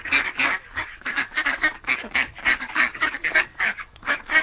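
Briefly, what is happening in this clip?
Ducks quacking in a flock: dense, overlapping calls.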